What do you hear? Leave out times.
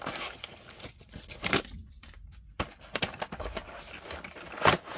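Packaging crinkling, rustling and tearing as an action figure is unpacked by hand, with irregular sharp clicks.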